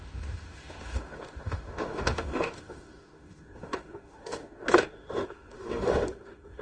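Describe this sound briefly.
Plastic toy push lawn mower rolled over brick pavers, its wheels and mechanism clicking and rattling.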